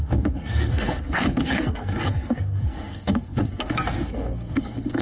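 Steel slate ripper scraping and rasping against slate while it is worked on a tight roofing nail under the slate, with irregular sharp knocks and clicks as the nail is worked loose.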